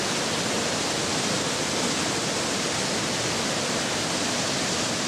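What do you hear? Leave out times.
Water pouring out of a dam's gate and churning over rocks below: a loud, steady rush of white water.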